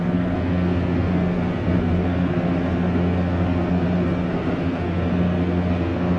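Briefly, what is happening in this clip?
Fan running steadily: an even rush of air over a low, constant motor hum.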